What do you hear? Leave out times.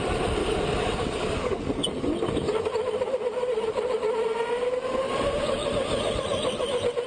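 Electric go-kart motor whining under a steady rush of noise. The whine rises in pitch as the kart speeds up and falls as it slows for corners, several times over.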